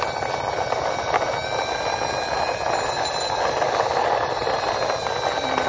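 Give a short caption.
Plastic toy crane truck rolling over dry, gritty dirt: a steady scraping rumble with a faint thin whine above it.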